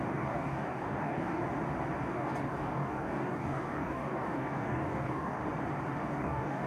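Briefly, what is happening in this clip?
Steady cabin noise of an airliner in flight: engine and airflow noise heard from inside the cabin, even and unchanging.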